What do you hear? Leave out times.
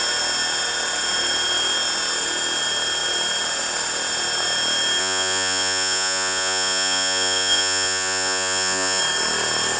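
Frenzy 600E electric RC helicopter on a 5S battery hovering: a steady high-pitched whine from its brushless motor and drivetrain, with rotor noise underneath.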